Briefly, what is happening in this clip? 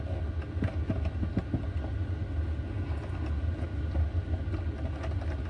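A screw being driven by hand into the wooden cabinet frame.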